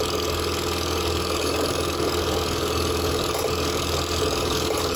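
Scroll saw running steadily, its fine 2/0 blade cutting 1/4-inch Finland birch plywood. A few sharp clicks come about two-thirds of the way through and again near the end.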